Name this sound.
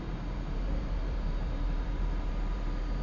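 train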